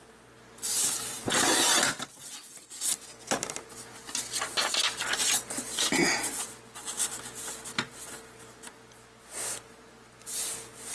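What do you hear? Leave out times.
Paper trimmer's blade carriage slid along its rail, cutting through a card panel.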